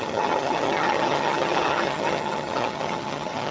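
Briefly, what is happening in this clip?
Steam traction engine driving slowly past at close range: the steam engine runs with steady mechanical clanking from its gearing and lugged steel wheels, loudest as it comes alongside.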